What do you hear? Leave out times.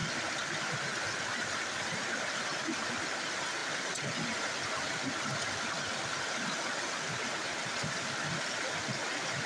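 Steady rush of a small stream running over rocks.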